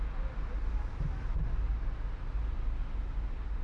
all the mornings of the ... - feb 13 2013 wed